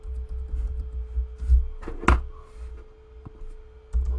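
Computer keyboard keystrokes as a word is typed, scattered clicks mixed with low thumps on the desk or microphone and one sharper knock a little over two seconds in. A faint steady hum runs underneath.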